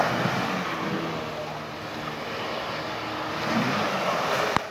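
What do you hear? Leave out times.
Waves breaking and washing up a sandy beach, with wind buffeting the microphone.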